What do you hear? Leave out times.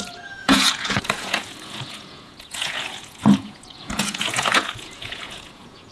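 Chopped raw meat being mixed with herbs, garlic and spices in a bowl: irregular wet, sticky sounds with sharp clicks.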